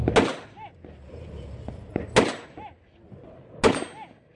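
Rifle shots fired one at a time: three sharp cracks, the second about two seconds after the first and the third about a second and a half later. Each crack is followed about half a second later by a short, faint ring.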